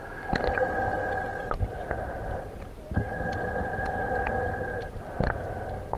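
Underwater sound picked up through the camera: a steady hum that cuts out briefly about three seconds in and then comes back, with scattered faint clicks and two sharper knocks, the louder one about one and a half seconds in.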